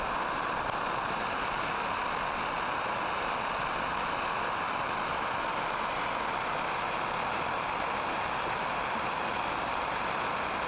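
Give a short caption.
Rainwater runoff overflowing a stepped masonry dam and rushing down its spillway.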